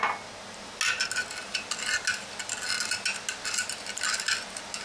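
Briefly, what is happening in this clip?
A metal spoon stirring a milky jelly mixture in a ceramic bowl, clinking against the bowl in quick, uneven strokes.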